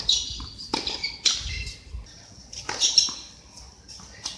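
Sneakers squeaking sharply on a hard tennis court, about five squeaks with a few knocks among them, over steady high bird chirping.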